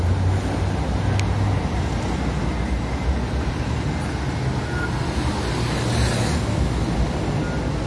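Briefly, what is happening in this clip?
City street traffic: a steady low rumble of cars and trucks on the road beside the pavement.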